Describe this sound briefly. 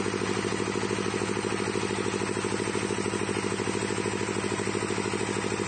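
Stationary engine powering a hydraulic auger drilling rig, running steadily at a constant speed with an even, pulsing beat.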